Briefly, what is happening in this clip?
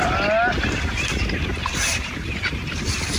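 A long stick scraping and poking through a smouldering pile of burnt straw and ash as the roasted eggs are raked out.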